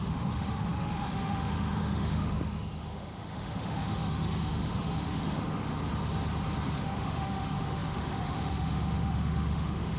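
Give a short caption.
Steady low rumble of a car driving on a rain-soaked road, engine and tyre noise heard from inside the cabin, with a hiss from the wet pavement.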